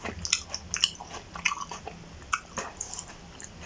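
A person chewing a mouthful of pesto-stuffed tomato skin with the mouth closed, making irregular short, wet mouth clicks.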